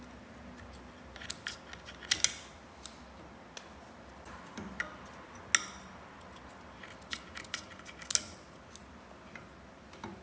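A pair of scissors snipping: about eight short, sharp cuts spread over several seconds, some in quick pairs.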